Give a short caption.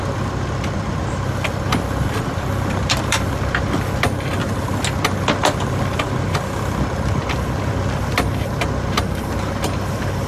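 A sailing ketch's auxiliary engine running steadily, with a low hum and a faint steady whine, while the boat motors along the channel. Scattered sharp clicks and knocks from the boat's gear sound over it.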